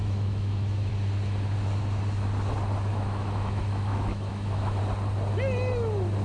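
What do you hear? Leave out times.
Outboard motor running steadily at cruising speed, pushing a small flat-bottom boat.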